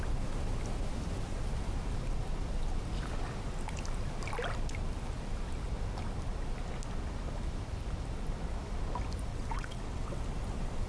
Saint-Samson-de-la-Roque, France - Risle river
The very very quiet Risle river. At the backyard, the bird is a european turtle dove.